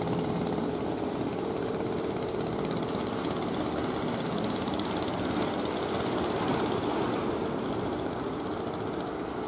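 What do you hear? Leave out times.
Engines of wooden fishing boats running steadily, a pitched drone over a continuous hiss.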